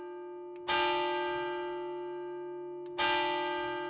Hotel De Ville, Armentières, France - Armentières - Carillon
Armentières
Beffroi de l'hôtel de ville - carillon
Ritournelles automatisées pour 16h et 16h30